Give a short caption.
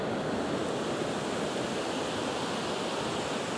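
Steady rush of a river running over rocky rapids, with rain falling on the water.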